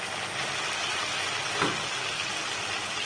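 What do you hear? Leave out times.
Mustard paste in oil sizzling gently in an aluminium kadhai over a low gas flame, a steady soft hiss.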